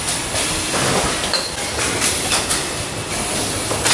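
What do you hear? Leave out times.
Factory floor noise in a stainless steel bottle plant: a steady hiss of running machinery with frequent sharp metallic clicks and clanks.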